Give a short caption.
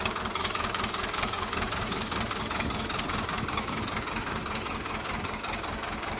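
1972 Fiat 600 tractor's diesel engine idling steadily, with an even, rapid beat of firing pulses.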